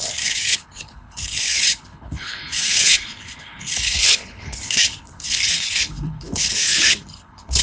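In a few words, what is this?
knife cutting sand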